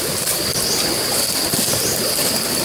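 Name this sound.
wood fire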